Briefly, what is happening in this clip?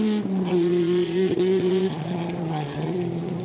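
Peugeot 206 RC rally car's four-cylinder engine revving hard on a gravel stage, its pitch climbing and falling again and again with each gear change and lift.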